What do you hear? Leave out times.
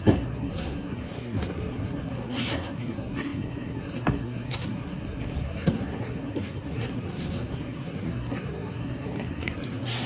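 A hand mixing rice and curry with the fingers on a stainless-steel plate, squishing and scraping, with a few sharp clicks.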